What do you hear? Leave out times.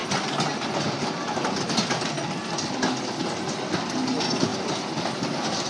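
Steady clattering rumble of amusement ride machinery as a kiddie motorcycle carousel turns, with many small rattles and clicks.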